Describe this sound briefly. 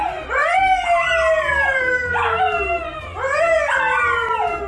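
A man and a brown poodle howling together.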